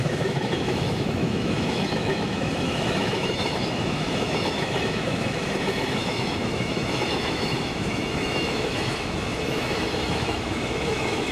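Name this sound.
freight train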